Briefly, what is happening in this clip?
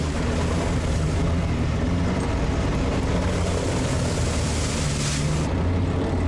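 All-terrain vehicle engine running steadily under load while driving, its note shifting in pitch a few times.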